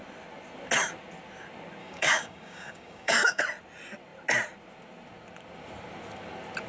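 A person coughing close by: a string of sharp, short coughs about a second apart, two in quick succession about three seconds in. The coughing stops a little past halfway, leaving a low steady background hum.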